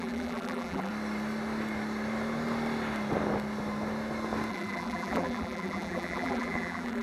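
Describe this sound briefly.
Can-Am Renegade 500 ATV's single-cylinder engine running at a steady cruise, its pitch stepping slightly up and down a few times with the throttle.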